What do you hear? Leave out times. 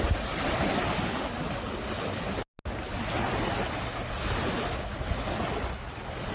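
Small waves washing up a sandy beach and drawing back.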